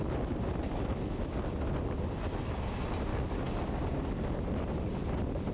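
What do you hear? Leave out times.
Wind rushing over a microphone held out of a moving train, with the train's steady rumble underneath. The noise stays level throughout, with no horn or distinct clicks.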